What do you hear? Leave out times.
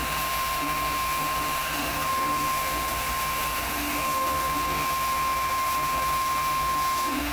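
Small brewing pump running steadily with a constant high whine over a low hum, moving wort through hoses between the kettles during the transfer.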